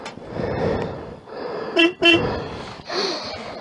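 Two short toots of a motorcycle horn, about a third of a second apart, loud against the background.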